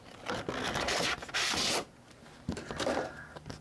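Handling noise from a large trading card and its plastic packaging: a few short scrapes and rubs, with a longer swish about halfway through.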